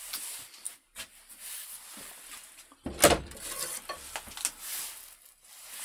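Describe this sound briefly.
Woodturning tools being handled at the lathe: scattered light clicks and rustling.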